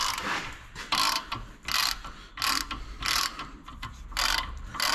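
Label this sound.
ratchet wrench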